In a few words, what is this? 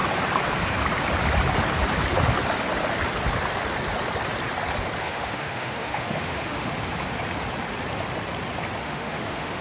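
ocean surf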